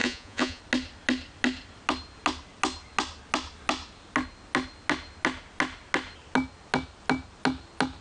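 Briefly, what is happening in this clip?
A wooden mallet driving wooden pegs into a plank.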